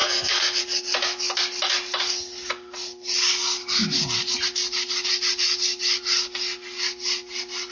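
Scotch-Brite scouring pad, clamped in a battery charger's clamp, scrubbing a wet, rusty steel truck frame in quick rhythmic strokes, about five a second, as the rust wipes off under vinegar-and-salt electrolysis. A steady low hum runs underneath.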